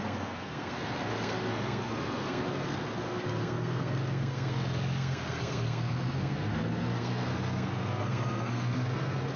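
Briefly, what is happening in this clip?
Ferrari 612 Scaglietti V12 with a custom exhaust, loud, revving and pulling away several times. The pitch climbs in short rising runs, with steadier running between.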